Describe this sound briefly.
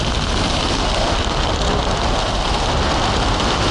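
Steady, loud wind rushing over a helmet-mounted action camera's microphone during a descent under an open parachute canopy.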